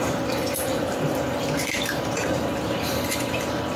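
An egg frying gently in bacon oil on low heat in a pan on an induction cooker. Scattered pops and spits of fat, about five, with the sharpest about two seconds in, sound over a faint steady hum.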